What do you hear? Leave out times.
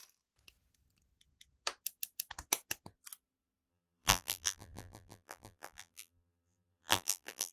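Small plastic building bricks clicking and snapping together as they are handled and pressed into place, in several runs of quick sharp clicks.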